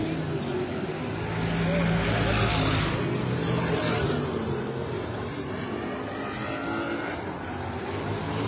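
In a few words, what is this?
race car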